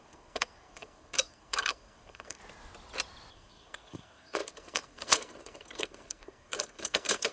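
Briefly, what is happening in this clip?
Scattered clicks and light metallic clatter from the aluminium frame of an Eco 36 chainsaw mill being handled and adjusted by hand.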